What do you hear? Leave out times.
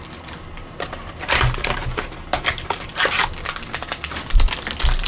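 Trading-card pack wrappers crinkling and tearing as packs are ripped open by hand, with cards being handled.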